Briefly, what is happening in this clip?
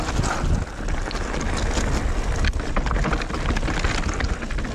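Electric mountain bike running fast down a loose stony trail: tyres crunching over gravel and rock with constant rattles and clicks from the bike, and wind buffeting the microphone.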